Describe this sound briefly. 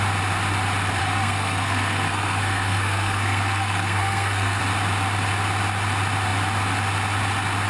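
Steady drone of an airplane's engine, with wind rushing over a wing-mounted camera: a constant low hum under a broad hiss, unchanging throughout.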